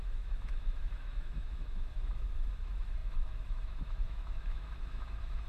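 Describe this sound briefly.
Suzuki Jimny driving along a dirt road: a low, uneven rumble of the engine and tyres, with wind buffeting the microphone of a camera mounted on the outside of the body.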